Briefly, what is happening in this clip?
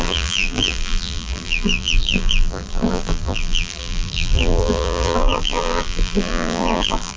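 Free-range chickens clucking softly now and then, over rapid high chirping calls that go on throughout.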